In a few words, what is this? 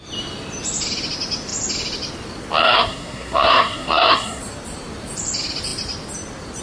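bird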